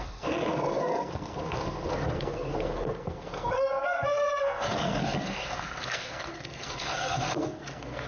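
Water splashing as papaya flowers are dropped into a pot and rinsed by hand in a stainless-steel sink. A rooster crows once, a little over a second long, about three and a half seconds in, and a shorter pitched call comes near the end.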